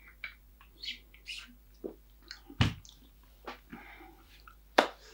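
Small close-up sounds of a person settling in front of the microphone after drinking: scattered lip smacks and mouth clicks with light rustling, a low thump about two and a half seconds in and a sharp, louder burst near the end.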